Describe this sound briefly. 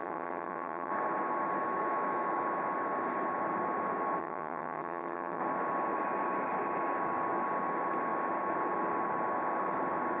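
A DR Class 243 (DB 143) electric locomotive standing at the platform with its electrical equipment running, a steady hum with a high, even whine on top.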